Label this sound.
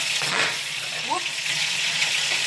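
frying pan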